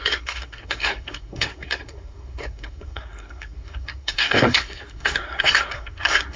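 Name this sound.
plastic parts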